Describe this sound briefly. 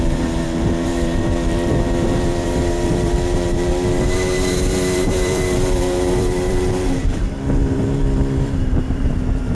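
Polini-tuned small motorbike engine running on the road, with wind on the microphone.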